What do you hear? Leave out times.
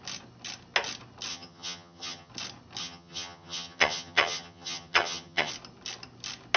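Hand socket ratchet clicking as it runs in the bolts on a Chevy Tahoe's front brake caliper.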